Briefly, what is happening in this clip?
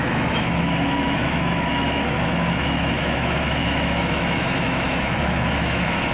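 Shantui SD16 crawler bulldozer's diesel engine working under load as the blade pushes a large uprooted tree, its engine note rising and falling a few times.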